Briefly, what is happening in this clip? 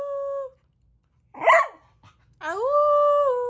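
Australian Shepherd "talking": three quick yelps.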